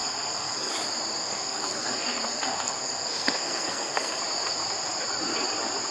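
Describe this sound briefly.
Steady chorus of insects, a continuous high-pitched buzz at two pitches, with a few faint scattered clicks.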